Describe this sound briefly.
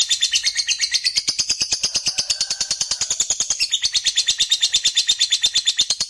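Lovebird singing its long chattering trill (ngekek): a few scattered high chirps.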